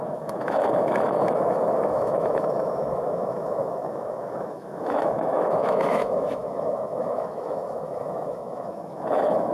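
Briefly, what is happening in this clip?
Skateboard wheels rolling on concrete.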